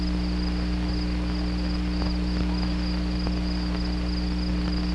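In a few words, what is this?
insects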